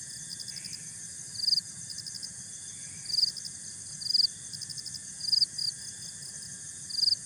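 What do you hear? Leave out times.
Night insect chorus: a steady high buzzing of crickets.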